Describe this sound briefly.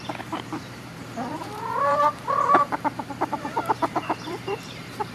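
Chickens clucking in runs of short quick clucks.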